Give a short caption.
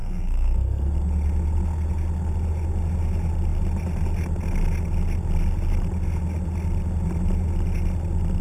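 Single-engine light aircraft's piston engine and propeller running at low power on the ground, heard from inside the cockpit as a steady drone with a deep hum.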